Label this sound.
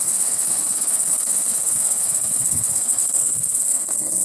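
insects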